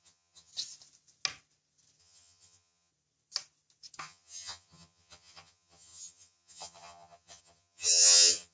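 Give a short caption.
White cockatoo gnawing on a wooden skirting board or door frame: a steady run of irregular small clicks and cracks of beak on wood.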